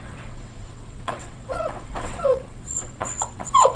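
Chocolate labradoodle puppy whining: four or five short, high whimpers that slide in pitch, starting about one and a half seconds in. The puppy is unhappy at being shut in its crate for bed.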